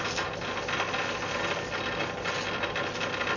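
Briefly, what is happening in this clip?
Small metal-turning lathe running steadily while a drill in the tailstock bores the centre of a cast wheel.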